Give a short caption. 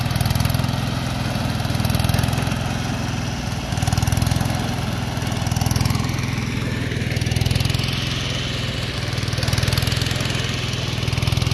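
Small single-cylinder engine running a sugarcane leaf-stripping machine, with the chatter of the stripper working as cane stalks are fed through.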